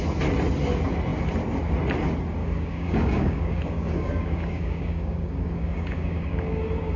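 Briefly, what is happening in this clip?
Tobu 200 series limited express, DC traction motors under field-added excitation control, heard from inside the passenger car as it runs and slows into a station: a steady rumble of wheels on rail with occasional clacks and a faint tone that slides down in pitch.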